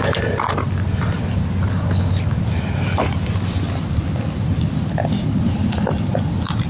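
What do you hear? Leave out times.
Crickets chirping in a steady high night-time chorus. Over it come a few faint clicks and knocks from handling a pen-type TDS meter close to the microphone.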